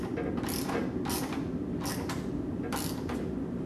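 Hand socket ratchet clicking in about five short strokes as it tightens a nut on a terminal block.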